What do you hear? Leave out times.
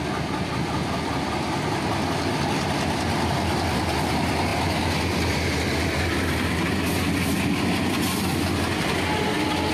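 A pair of ALCo diesel locomotives working under power as they haul a passenger train past.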